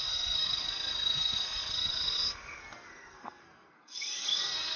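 Rewired 36-pole washing machine motor, driven by an e-bike controller, spinning at full speed with a loud, steady high-pitched electric whine over a low mechanical rumble. About two and a half seconds in the drive cuts off and the pitch falls as the rotor coasts down. About four seconds in it spins up again, the whine rising quickly back to the same steady pitch.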